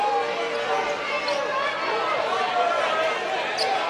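Basketball game court sound: sneakers squeaking on the hardwood and a ball bouncing, with voices in the arena.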